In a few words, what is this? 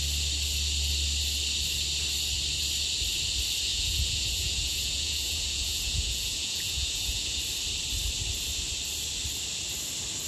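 insects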